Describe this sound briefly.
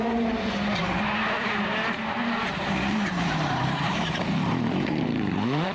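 Rally car engine at high revs.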